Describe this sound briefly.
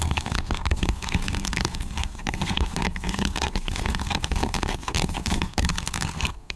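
Fingernails scratching rapidly on a bar of dark chocolate, close to a microphone.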